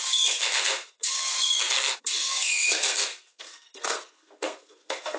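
Cordless drill/driver driving screws into plywood: three runs of about a second each, the motor whine dropping in pitch near the end of each as the screw seats. After that, a few light knocks and clicks of wooden parts being handled.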